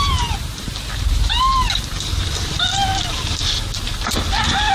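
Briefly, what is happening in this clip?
Newborn kittens mewing.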